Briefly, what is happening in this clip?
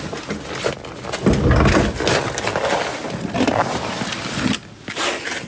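A pickup truck's seat being shoved forward by hand: irregular scraping and clattering of the seat and its mounts.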